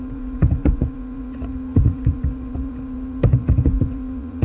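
Computer keyboard keys tapped in short, irregular clusters of clicks as a name is typed, over a steady electrical hum.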